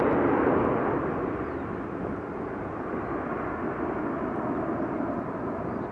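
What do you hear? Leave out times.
Boeing 757-200's twin turbofan engines at takeoff thrust as the airliner climbs away.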